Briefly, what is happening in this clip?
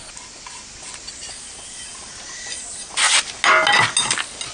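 Dried tomato pieces and stoneware being handled: a run of light clicks and knocks, a quiet stretch.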